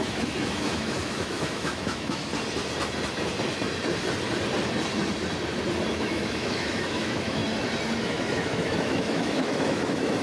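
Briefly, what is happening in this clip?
CSX manifest freight train's cars rolling steadily past, a continuous rumble and clatter of steel wheels on rail.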